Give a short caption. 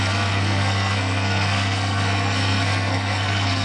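John Deere 690C excavator's six-cylinder diesel engine running at a steady speed, with no revving.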